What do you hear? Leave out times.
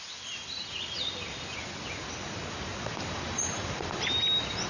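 Outdoor ambience fading in.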